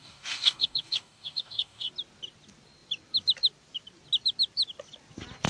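Young chicks peeping: short high peeps, each dropping in pitch, in quick runs of two to four. A brief burst of rustling noise just before the end.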